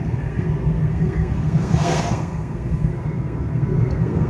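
Steady low rumble of road and engine noise inside a moving car's cabin, with a brief rushing swell about two seconds in.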